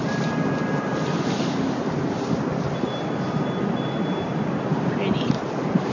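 Wind buffeting a phone's microphone held out in the open air high above the city, a steady rumbling noise with faint thin tones above it.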